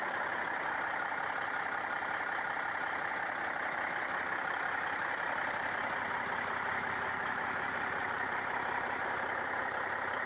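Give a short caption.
International 9300 semi truck's diesel engine idling steadily, with no revving.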